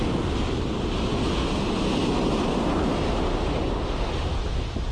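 Ocean surf breaking and washing in, a steady rushing noise that swells in the first few seconds, with wind buffeting the microphone.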